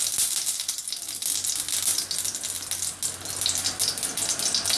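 Butter melting in hot oil in a stainless-steel kadai, sizzling with many small irregular crackles, and one sharp knock about half a second in.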